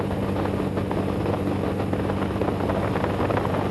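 Boeing Stearman biplane's radial engine and propeller droning steadily in cruising flight, heard from the open cockpit together with the rush of the slipstream.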